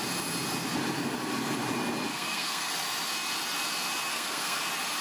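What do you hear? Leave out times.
Jet drag cars' turbine engines running at the starting line.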